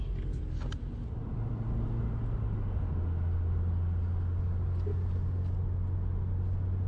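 Subaru WRX's turbocharged flat-four with full bolt-ons and a Perrin cat-back exhaust, heard from inside the cabin while cruising: a steady low drone that settles in about one and a half seconds in. A short falling tone and a few clicks come right at the start.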